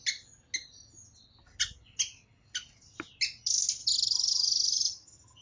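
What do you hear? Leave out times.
Blue nuthatch (rambatan doraemon) calling in a dense, rapid series of sharp, high chips.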